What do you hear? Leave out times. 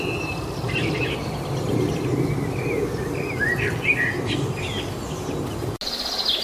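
Several songbirds chirping and singing over a steady outdoor hiss.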